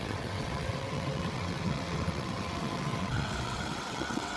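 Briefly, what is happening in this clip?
Kubota combine harvester's engine running steadily at working speed.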